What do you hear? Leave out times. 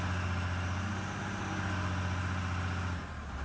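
Dump truck's diesel engine running at raised revs to drive the hydraulic ram that tips the loaded sand bed.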